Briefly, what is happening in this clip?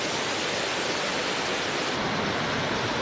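Steady rushing hiss of water pouring over a wide, low waterfall.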